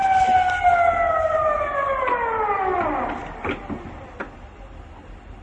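Outdoor public warning siren sounding from outside: its high steady tone holds, then winds down, the pitch falling over a few seconds until it dies away. A few faint knocks follow.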